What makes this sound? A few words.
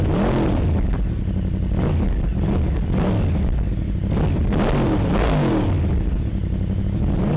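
motorcycle engine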